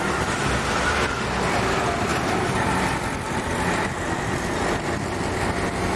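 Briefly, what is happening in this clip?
Busy road traffic: a steady din of vehicle engines and tyres, with horns sounding now and then.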